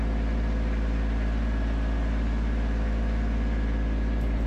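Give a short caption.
Lincoln Ranger 300 DLX engine-driven welder running steadily while a 7018 stick electrode is welded at about 80 amps.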